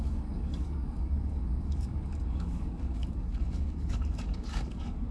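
Close chewing and eating sounds from people eating fries and a burger, with scattered faint clicks and rustles, over a steady low rumble.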